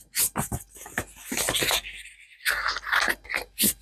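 Paper being handled and fitted into place: irregular crinkling, crackling and scraping in short bursts.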